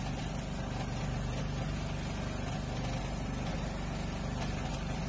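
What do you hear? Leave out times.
Small engine aboard an outrigger fishing boat running steadily at an even pitch, a loud, unbroken drone with no change in speed.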